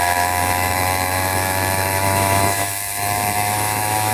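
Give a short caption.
80cc PK80 two-stroke bicycle engine kit buzzing under way.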